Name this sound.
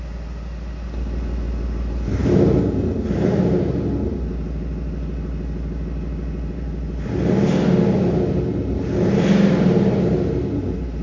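car exhaust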